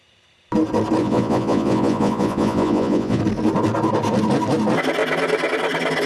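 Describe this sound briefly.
A hand file rasping back and forth across wooden handle scales clamped in a bench vise, in quick steady strokes.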